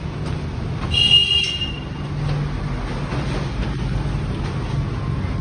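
Steady low rumble of road traffic and vehicle engines, with one short high-pitched tone about half a second in.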